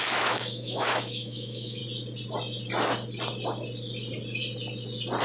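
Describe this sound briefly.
Handling noise from a phone's microphone as the phone is moved about and covered.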